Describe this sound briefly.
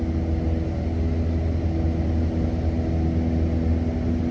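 Cessna 172's piston engine and propeller at takeoff power, heard inside the cabin.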